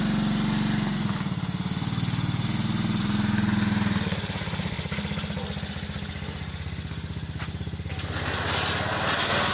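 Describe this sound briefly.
Homemade go-kart's small engine running, its speed rising and falling.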